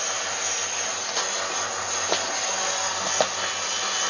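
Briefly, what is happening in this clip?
Electric bench sander running steadily, its motor and abrasive giving a constant whooshing hum.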